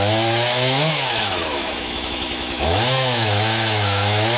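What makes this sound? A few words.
chainsaw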